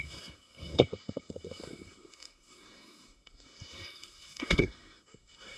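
A dog close by, panting in short quick runs of breaths, with a light metallic clinking like collar tags.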